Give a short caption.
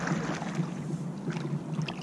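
A double-bladed paddle driving an inflatable kayak.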